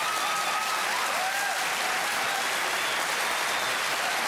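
Studio audience applauding, a steady dense wash of clapping that holds at an even level.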